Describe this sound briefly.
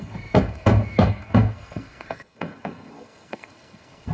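Hammer blows on a wooden frame.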